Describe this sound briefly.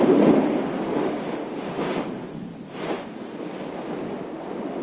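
Yasur volcano's vent erupting.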